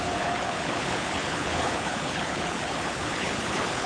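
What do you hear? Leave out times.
Automatic car wash running: a loud, steady rush of high-pressure water spray and blowers.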